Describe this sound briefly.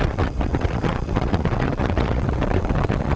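KTM 890 Adventure's parallel-twin engine running while riding, with heavy wind buffeting on the microphone.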